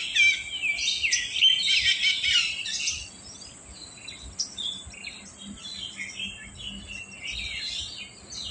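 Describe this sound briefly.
Several songbirds chirping and singing in the trees, short calls and warbled phrases coming in clusters.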